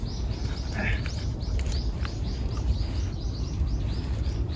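A bird singing a rapid series of short, high, repeated notes, about four a second, over a steady low background rumble.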